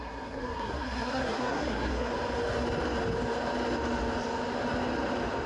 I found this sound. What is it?
Sound effects > Vehicles
tram-samsung-9
tram, tramway